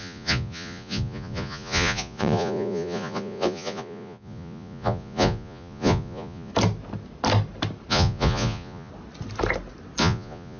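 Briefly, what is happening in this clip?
Hands squeezing and poking thick slime, giving sharp wet pops and clicks of trapped air at irregular intervals, with one brief squeak.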